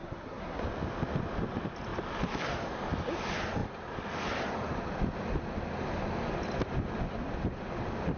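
Road and wind noise from a moving car: steady tyre rumble with wind buffeting the microphone, and a few brief whooshes.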